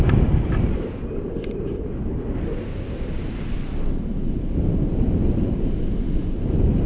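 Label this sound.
wind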